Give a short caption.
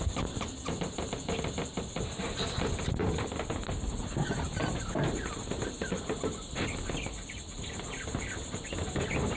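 A flock of budgerigars chattering: a continuous stream of quick chirps and clicks.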